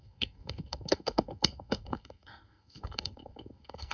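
A run of light clicks and taps, irregular, from the camera phone being handled and set in place.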